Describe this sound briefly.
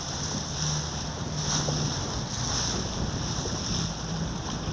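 Wind buffeting the microphone over the wash of water, a loud, steady rush that swells and eases, with a faint low hum underneath.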